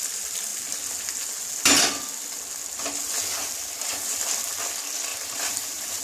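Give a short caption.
Moong dal halwa frying in a nonstick pan and sizzling hard just after hot water has been added; the sizzle gradually eases as the water cooks off. A wooden spatula stirs through it, with a few sharp knocks against the pan.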